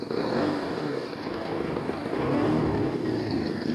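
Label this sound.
model aircraft engine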